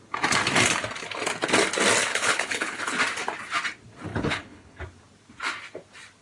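Rustling and knocking of food containers being handled and pushed in among other items in a crowded refrigerator. A dense run of rustling and clatter for the first few seconds, then scattered knocks and rustles.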